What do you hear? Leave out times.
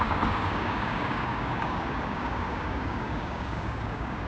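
City road traffic: a steady hum of passing cars.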